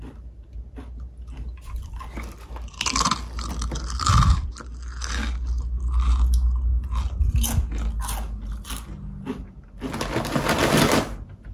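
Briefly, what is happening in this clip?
A foil potato-chip bag crinkling as it is pulled open.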